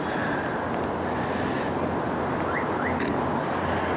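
Steady city traffic noise from cars moving nearby, an even hum with no single engine standing out, and one short sharp click a little after three seconds in.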